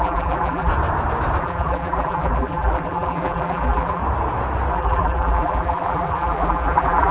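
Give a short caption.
Narrow-gauge steam locomotive Sir Haydn (Talyllyn No. 3, an 0-4-2 saddle tank) working a train of coaches on 2 ft 3 in track.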